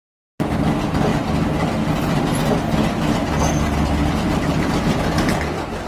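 Stock car's V8 engine idling steadily, heard from inside the cockpit. It cuts in abruptly about half a second in, after silence.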